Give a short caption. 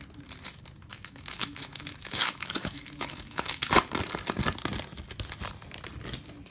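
A baseball card pack's foil wrapper being torn open and crinkled by hand.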